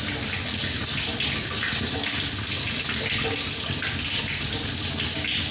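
A steady rush of water, hissing with many small crackling ticks, cutting in after a brief dead-silent gap.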